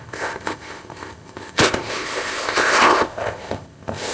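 Toy packaging being handled: a clear plastic tray sliding out of its cardboard box, with a sharp scrape about two seconds in and a rustling, crinkling swell soon after.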